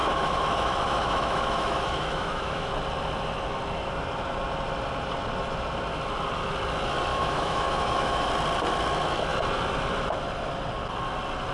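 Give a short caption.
VW 1.8T turbo four-cylinder engine idling steadily in the open engine bay while it warms up after a coolant refill.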